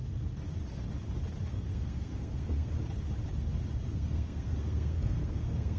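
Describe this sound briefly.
Mitsubishi L300 pickup driving slowly over a rough dirt track, heard from inside the cab: a steady low engine and road rumble.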